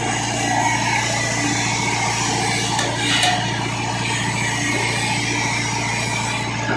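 Tata Hitachi 70EX excavator's diesel engine running steadily as the machine swings and dumps a bucket of soil into a tractor trailer, with a brief clatter of falling soil about three seconds in.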